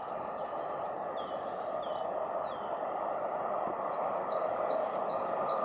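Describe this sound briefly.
Small birds chirping and twittering over a steady rumble from an approaching freight train hauled by a diesel locomotive.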